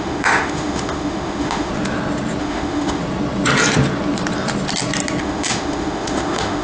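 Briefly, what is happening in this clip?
Plastic LEGO bricks clicking and clattering as loose pieces are picked out of a pile and pressed together by hand: scattered short clicks.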